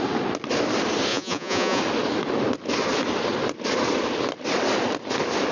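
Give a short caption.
A long-burning consumer firework spraying sparks.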